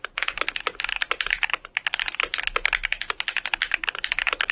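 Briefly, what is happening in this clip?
Typing on a KBD67 V3 mechanical keyboard with lubed and filmed C³ Fierce Girls switches, a polycarbonate plate, PBT keycaps and a tape mod.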